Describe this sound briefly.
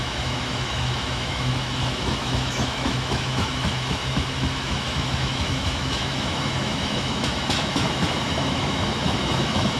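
GB Railfreight Class 66 diesel locomotive passing.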